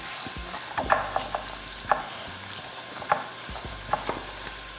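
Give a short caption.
A silicone spatula scraping wet cornbread dressing out of a stainless steel mixing bowl into a baking dish, with irregular sharp taps and dull knocks as the bowl and spatula meet the dish.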